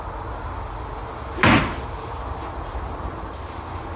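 A single sharp strike of a Tour Striker training wedge hitting a golf ball off a hitting mat, about one and a half seconds in. It dies away almost at once over a low, steady background hum.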